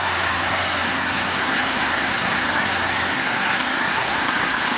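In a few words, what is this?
motorcycle engine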